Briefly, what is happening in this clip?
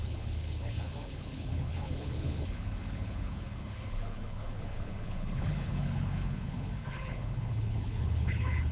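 Ambient street noise: a steady low traffic rumble broken by several short vehicle-horn toots, with indistinct voices in the background.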